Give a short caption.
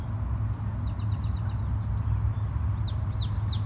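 Steady wind rumble on the microphone, with small birds chirping in short high notes.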